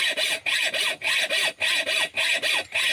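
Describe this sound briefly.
Hand hacksaw cutting a metal pipe clamped in a bench vise: quick, even back-and-forth strokes of the blade biting the metal.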